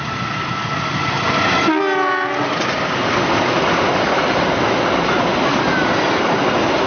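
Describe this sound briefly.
CC 201 diesel-electric locomotive hauling a container freight train passing close by. The locomotive's sound builds.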